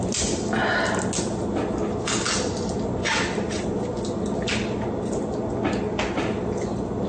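Scattered small clicks and soft crackles of steamed blue crab shell being picked apart by hand, over a faint steady hum.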